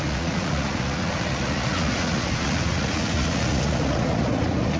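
Surf breaking and washing onto a pebble beach: a steady, loud rushing of waves.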